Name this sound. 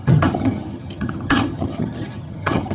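spatula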